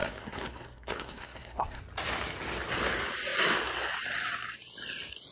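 Plastic-wrapped instant ice packs rustling and crinkling as they are handled, with one short rising plop a little under one and a half seconds in.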